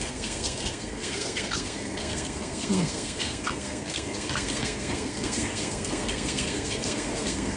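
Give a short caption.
Close-miked eating: a metal spoon clicking and scraping on a plate of rice, with wet chewing that sounds like a steady watery hiss.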